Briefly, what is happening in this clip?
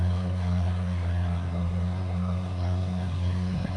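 Rice combine harvester's engine running steadily with a low, even drone while it cuts and threshes rice.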